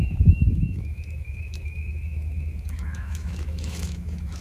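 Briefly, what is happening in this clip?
Frogs calling in a spring woodland.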